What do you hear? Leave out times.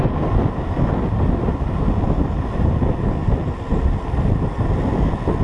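Heavy wind buffeting on an action camera's microphone as a mountain bike rolls along a paved road at speed.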